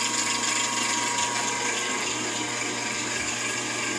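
Hardinge DV-59 lathe running steadily: a constant mechanical noise with a faint steady whine.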